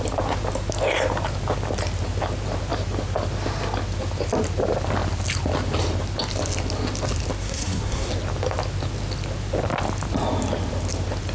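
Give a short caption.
Close-up eating sounds: fingers mixing rice into thick kadhi curry, with chewing and a string of small wet clicks.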